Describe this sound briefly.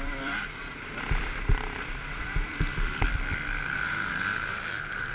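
Motocross bike's single-cylinder engine, close up from an onboard camera, revving up and down again and again as the rider accelerates and shifts. A few sharp knocks come through.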